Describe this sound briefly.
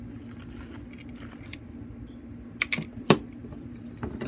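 Small metal jewellery findings and pliers being handled on a bead mat: scattered light clicks and taps as jump rings and pliers are picked up.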